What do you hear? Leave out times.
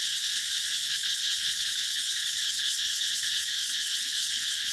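A chorus of many cicadas calling together in the trees.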